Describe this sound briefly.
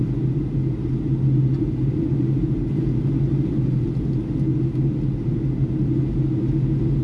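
Steady low drone of a Boeing 757-300's cabin in flight: engine and airflow noise heard from inside, unchanging throughout.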